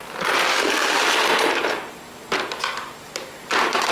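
A shower of small balls poured into a clear plastic tub, clattering loudly for about a second and a half, then a few separate clicks as the last balls drop and settle.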